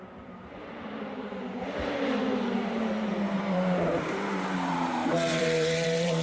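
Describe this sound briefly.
Ferrari F430's flat-plane V8 through a straight-piped exhaust, running hard on track.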